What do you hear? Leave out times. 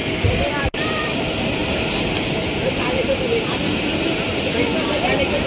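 Steady outdoor rumble and hiss with faint, indistinct voices mixed in.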